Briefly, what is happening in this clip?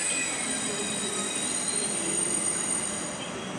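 ICE high-speed train rolling along the platform track.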